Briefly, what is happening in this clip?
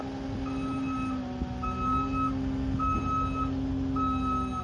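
Cat 279D3 compact track loader's diesel engine revving up and down as the machine works a dozer blade.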